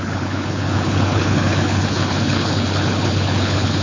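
Borewell drilling rig's engine and air compressor running steadily while compressed air blasts water up out of the new borehole in a continuous spray: an even rushing hiss over a deep steady hum. It is the sign that the bore has struck water and is being air-lifted.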